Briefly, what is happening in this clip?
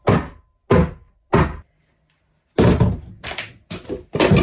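Hammer blows on an old wooden cupboard.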